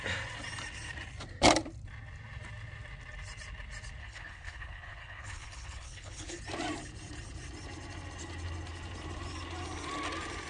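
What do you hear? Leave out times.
Scale RC rock crawlers (a straight-axle Axial Capra and a Vanquish GroundFox) crawling over boulders: their electric drivetrains whine under load while the tyres scrape and rub on the rock.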